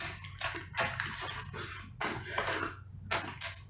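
Short, sharp sucking slurps, about seven of them spread over a few seconds, as the meat of small cooked spiral-shelled sea snails is sucked out of the shells.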